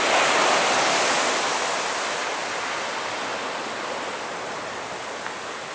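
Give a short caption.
Surf breaking on the beach and wind on the microphone.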